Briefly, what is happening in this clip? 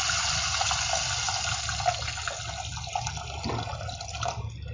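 A glass of water poured into a hot clay handi of frying oil, garlic and spices.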